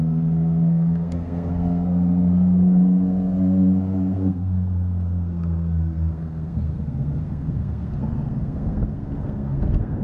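An engine running with a steady, pitched hum that shifts slightly in pitch and dies away about four and a half to six and a half seconds in, leaving a rougher background noise.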